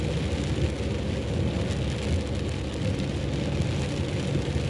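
Heavy rain and the hiss of tyres on a soaked road, heard from inside a moving car, over a steady low rumble of the car's engine and road noise.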